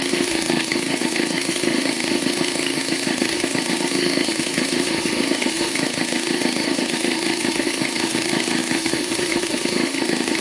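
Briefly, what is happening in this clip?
Maytag Model 72 twin-cylinder two-stroke engine running steadily, with a rapid, even firing beat.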